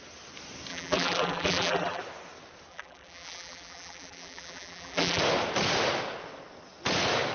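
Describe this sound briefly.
Jorge FP3 firecrackers, about 1.8 g of flash powder each, exploding one after another.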